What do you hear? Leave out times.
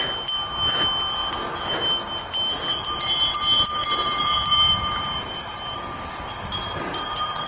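Several cowbells worn by grazing cattle ringing and clanking close by. Their tones at different pitches overlap in no steady rhythm.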